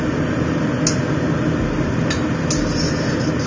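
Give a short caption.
A metal spatula clinking and scraping against a steel wok of simmering meatball broth, several separate times, over a steady hum.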